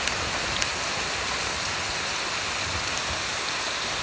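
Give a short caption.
Heavy thunderstorm rain falling steadily, an even wash of downpour noise with a few small taps now and then.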